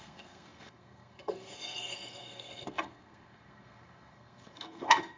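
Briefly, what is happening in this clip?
A crucible and its lid being set into a small electric melting furnace: a scrape and several knocks of the parts going together.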